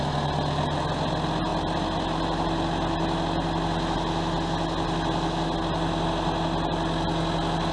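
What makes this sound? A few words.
bulldozer engine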